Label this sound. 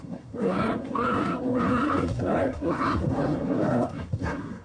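puppy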